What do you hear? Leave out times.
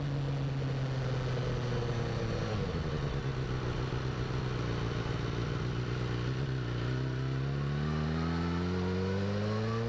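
BMW 1000 R motorcycle engine under way on the road.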